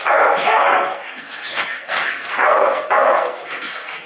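Large black shepherd-type dog barking repeatedly in short, loud bursts on the leash, the aggressive barking of a dog confronted by an advancing decoy in protection training.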